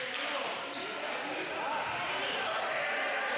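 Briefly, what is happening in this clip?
Several young people's voices calling out and chattering over one another in a large sports hall, with thumps of a rubber ball being thrown, bounced and kicked.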